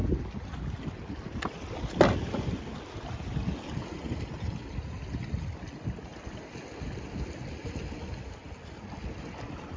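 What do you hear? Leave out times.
Seaside ambience: sea water washing on rocks and wind on the microphone.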